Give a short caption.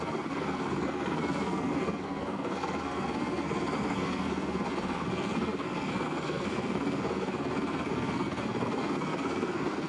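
Sikorsky UH-60J rescue helicopter hovering: steady rotor beat and twin turbine engine noise.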